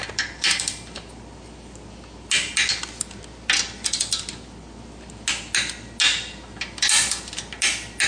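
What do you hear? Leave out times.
Irregular sharp metallic clicks and clinks of hand tools and engine parts during small-engine reassembly: a ratchet and socket turning bolts, and metal parts knocked and set in place, some clicks coming in quick runs.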